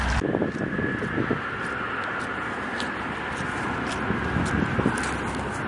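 Steady outdoor background noise with scattered light clicks and rustles, and a faint steady tone underneath.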